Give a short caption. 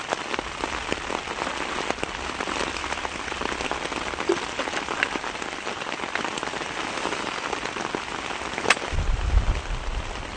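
Heavy rain falling steadily, a dense patter of drops.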